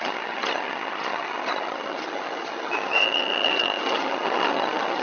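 Busy city road traffic: buses and cars passing in a steady rush of engine and tyre noise. A short high-pitched squeal sounds for about a second midway through.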